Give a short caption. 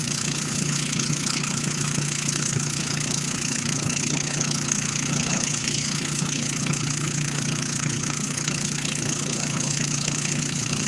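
Motorboat engine running steadily at an even pitch while the boat is under way.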